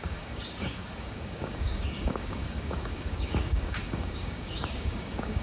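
A hiker's footsteps on a dirt and rock forest trail, with birds chirping in short calls now and again. One sharp click about three and a half seconds in is the loudest sound.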